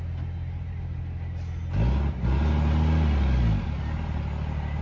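Unimog truck's engine pulling up a steep dirt climb: steady at first, then revving up about two seconds in, held high for over a second and dropping back, then revving up again at the very end.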